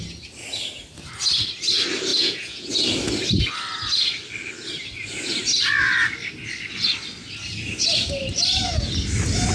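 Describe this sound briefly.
Songbirds chirping outdoors.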